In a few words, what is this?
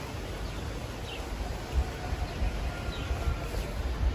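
wind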